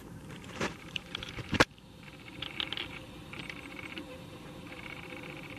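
Camera handling noise: a few sharp clicks and knocks as the camera is moved, the loudest just before one and a half seconds in, followed by faint intermittent higher-pitched sounds.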